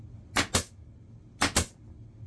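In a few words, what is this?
staple gun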